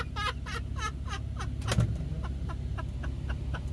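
A man laughing hard in a fast run of cackles, about four or five a second, trailing off into fainter ones after about two seconds. Beneath it, heard inside the cabin, is the steady low drone of a 2012 Jeep Wrangler JKU's 3.6-litre V6 through a custom Flowmaster exhaust with no catalytic converters or resonators, which the occupants think sounds so bad.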